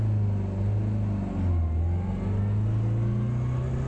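Turbocharged 850 cc four-cylinder A-series engine of a classic Mini Moke accelerating under load. Its pitch climbs, drops for about a second (as at a gear change) about one and a half seconds in, then climbs again.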